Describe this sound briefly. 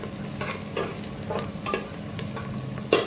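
Chopped onion frying in oil in a pressure cooker while a metal spatula stirs it, scraping and knocking against the pan in an irregular string of strokes over a steady sizzle.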